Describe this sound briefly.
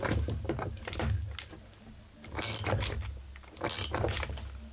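Ratchet wrench clicking in repeated bursts as it turns the central bolt of a flywheel puller, mixed with metal clanks of the puller and tools, while the puller is tightened against a stuck chainsaw flywheel.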